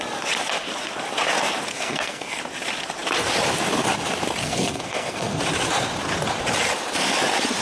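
Ice skates scraping over outdoor pond ice, with sharp, irregular clacks of hockey sticks striking the ice.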